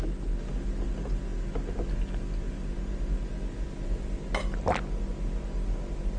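Drinking water from a plastic jug, with a couple of short gulping sounds about four and a half seconds in, over a steady low hum.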